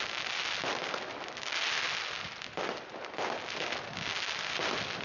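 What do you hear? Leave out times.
Fireworks display: aerial shells and comets banging one after another at irregular intervals, with crackle and hiss between the reports.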